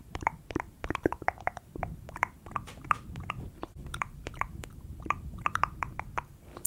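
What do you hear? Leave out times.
ASMR mouth sounds made right at a microphone.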